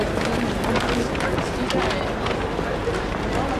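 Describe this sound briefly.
Busy street ambience with people talking indistinctly and footsteps on the pavement, heard as irregular sharp clicks over a steady background hum.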